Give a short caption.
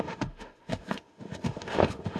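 A dog shuffling about on a fabric seat cover on a car's back seat: scattered rustles and paw scrapes.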